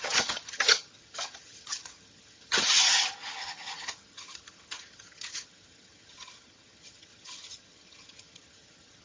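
A small cardboard box holding plastic-bagged accessories being handled and set down: sharp clicks and rustles, with the loudest a noisy rustle of over a second about three seconds in. Faint, scattered light taps follow as the plastic ring light is handled.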